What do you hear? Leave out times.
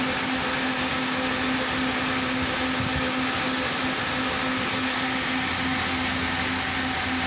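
Diesel coach idling close by: a steady drone with a fixed-pitch hum that doesn't change throughout.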